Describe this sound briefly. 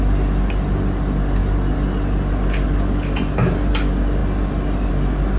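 Light clicks and taps from kitchen utensils and containers being handled around a glass mug, a handful of them scattered through.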